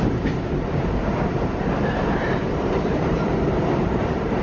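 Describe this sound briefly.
Budd R32 subway train pulling out of the station and running past, a steady loud noise of steel wheels on the rails with some clickety-clack.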